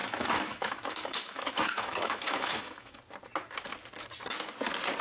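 Clear plastic packaging of a diecast model truck crinkling and clicking as it is handled and worked open by hand, with a rustle of shredded paper packing.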